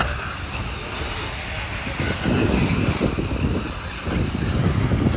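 Electric off-road RC buggies running on a dirt track, heard as a steady hiss under an uneven low rumble that grows louder about two seconds in.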